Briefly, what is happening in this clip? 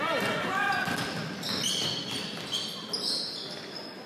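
Indoor basketball game: a basketball dribbling and bouncing on a hardwood court, with short high sneaker squeaks and spectators talking and calling out, echoing in a large gym.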